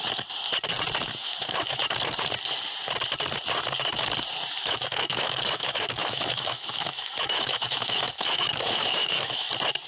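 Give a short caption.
Gutter vacuum sucking moss and debris out of a roof gutter through a carbon-fibre pole: a steady high-pitched rush of air at the nozzle, with constant crackling and rattling as debris is drawn up the tube.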